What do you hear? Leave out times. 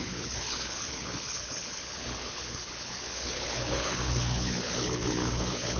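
Electric high-pressure plunger-pump car washer running under load: a steady motor-and-pump drone, with the hiss of the water jet spraying on top.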